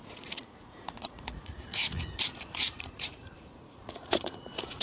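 A screwdriver undoing the two small screws that hold a mass air flow sensor in its plastic housing: a run of sharp clicks, thickest around the middle and again near the end.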